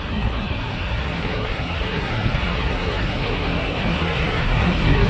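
A large waterfall and the river rushing over its brink: a steady roar of water, heaviest in the low end.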